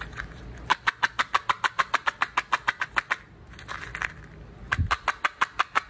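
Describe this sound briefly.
Candy-coated chocolates rattling and clicking against hard plastic cups as they are poured and shaken.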